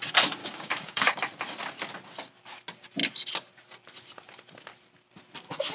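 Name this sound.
rooster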